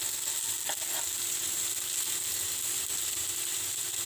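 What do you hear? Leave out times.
Spiced potato slices sizzling in hot oil on a tawa, with a steady crackling hiss. A steel spatula scrapes and turns them a few times.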